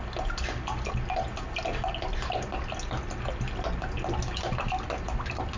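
Water pouring from an upended 2-litre plastic soda bottle and splashing into the part-filled plastic reservoir of a pet drinking fountain, in quick, irregular gulps.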